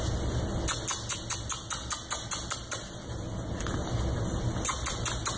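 Puppies' claws scratching and pawing at fabric bedding, heard as a quick, even run of scratchy clicks about five a second, twice, with a short pause between.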